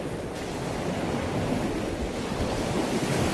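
Steady low rushing noise of air moving across the microphone, swelling slightly near the end.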